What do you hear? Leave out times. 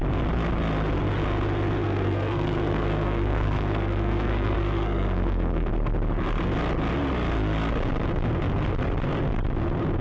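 Trail motorcycle engines running on a forest track.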